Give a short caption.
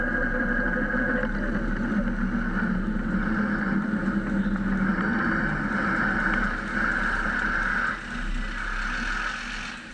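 Traffic and wind noise on a cyclist's camera riding close behind a Volvo double-decker bus.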